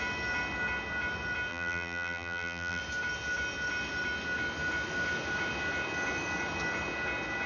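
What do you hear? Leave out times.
Amtrak Superliner passenger cars rolling past on jointed track, a steady rumble and clatter of wheels on rail that slowly fades as the last car goes by.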